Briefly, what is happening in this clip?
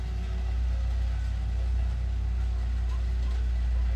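Ingersoll Rand double-drum vibratory road roller running, a steady low engine drone that swells and eases a little as it moves.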